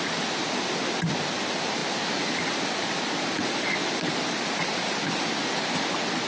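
Small sharp clicks of a 4-position DIP switch's toggles being flipped by a fingertip: a clear one about a second in, another three seconds later, and a few fainter ticks, over a steady hiss.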